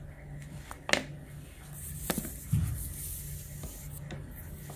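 Felt-tip marker drawing on card, with a few sharp clicks and a knock as markers are handled, the loudest click about a second in. A steady low hum runs underneath.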